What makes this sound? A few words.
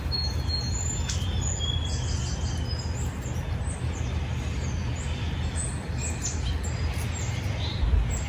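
birds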